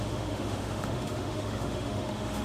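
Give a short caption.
Kitchen knife working a pufferfish on a plastic cutting board while it is skinned: scattered light clicks and taps with a few wet sounds, over a steady low hum.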